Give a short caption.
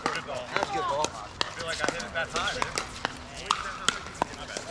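Pickleball paddles striking hard plastic balls: a steady scatter of sharp pops from several courts at once, irregular in timing, over the murmur of players' voices.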